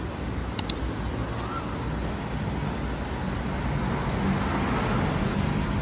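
Street ambience of road traffic: a steady hum of passing cars, with two sharp clicks about a second in.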